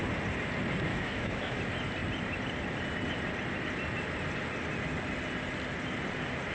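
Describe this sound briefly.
A steady engine rumble mixed with wind buffeting the microphone, swelling and easing unevenly.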